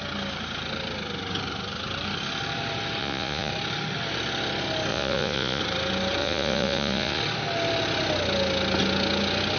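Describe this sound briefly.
John Deere tractor's diesel engine running under load while pulling a tillage implement through stubble soil, getting louder as it comes closer.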